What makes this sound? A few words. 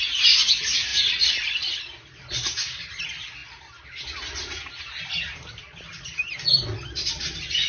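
budgerigar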